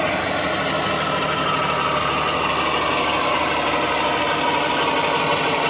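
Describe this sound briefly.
Model-railway DCC sound of a Class 52 'Western' diesel-hydraulic: its twin Maybach engines reproduced by a LokSound 5 decoder with an SWD sound file through an EM2 speaker.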